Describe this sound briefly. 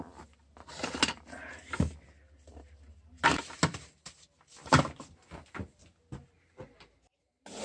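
Knocks and rattles of cables and a red industrial plug being handled and plugged together.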